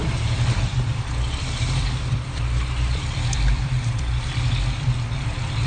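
A 2006 Hummer H3's engine idling, a steady low rumble heard from inside the cabin, with a few faint clicks from handling the test light.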